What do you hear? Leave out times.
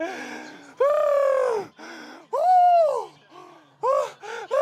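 A man's high-pitched, wordless cries of excitement, cheering on a sprint: a run of long drawn-out yells with gasps between them.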